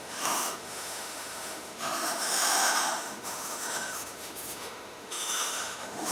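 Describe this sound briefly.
Felt-tip marker drawn across a sheet of paper in a string of separate strokes.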